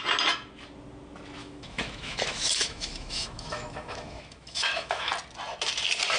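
Pieces of steel bar stock clinking and scraping against a slotted metal table top as they are handled and laid out, in several separate clusters of clinks with short quiet gaps between.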